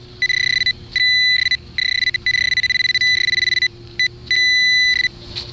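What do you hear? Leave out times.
Garrett Pro-Pointer pinpointer probing a dug hole, giving a steady high beep that cuts in and out as its tip passes over a coin in the soil.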